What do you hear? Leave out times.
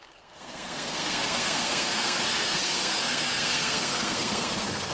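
Steam-hauled train passing below.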